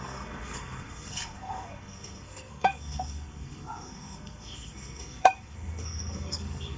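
A metal spoon clinking sharply against glassware twice, about two and a half seconds in and again two and a half seconds later, while boiled cassava is scooped and mashed for nilupak.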